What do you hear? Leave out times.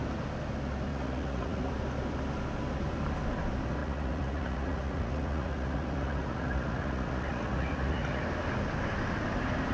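Jeep Wrangler driving on a dirt off-road trail: steady engine and tyre noise with scattered rattles and clicks.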